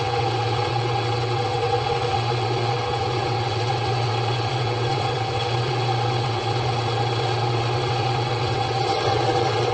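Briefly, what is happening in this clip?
Ridgid 1500 sectional drain machine running steadily, its motor turning the spiral cable down a cleanout into a clay main drain to cut roots.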